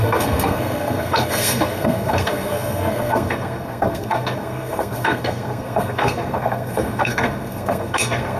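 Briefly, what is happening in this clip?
LG Direct Drive 6 kg front-loading washing machine starting a wash tumble after a pause: a low motor hum as the drum turns, the laundry sloshing in sudsy water, and irregular sharp clicks and taps as the load knocks against the drum.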